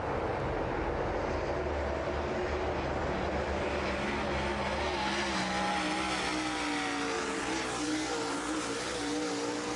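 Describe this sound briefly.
Dirt late model race cars' V8 engines running hard around a dirt oval.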